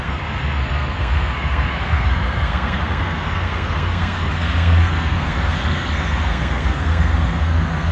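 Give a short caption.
Wind buffeting the microphone outdoors.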